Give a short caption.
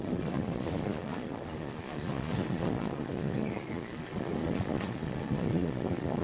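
Passenger train coaches running slowly over a wooden trestle viaduct: a continuous low rumble of wheels on rails with scattered clicks, and a faint high wheel squeal.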